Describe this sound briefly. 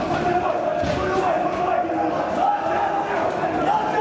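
Several voices shouting over one another without pause, the drill instructors yelling at recruits.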